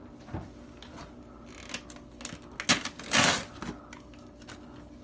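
Wrapping paper being torn off a gift box: a few soft rustles, then a sharp snap about two and a half seconds in followed by a short rip of paper.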